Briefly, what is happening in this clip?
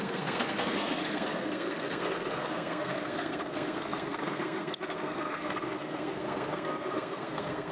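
Engineless soapbox carts coasting down an asphalt street, their hard wheels making a steady rattling rumble.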